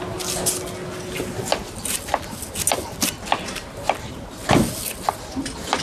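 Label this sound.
knife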